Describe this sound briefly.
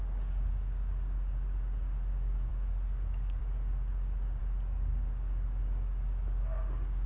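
A cricket chirping in fast, even pulses over a steady low hum, while a black squirrel eats a peanut.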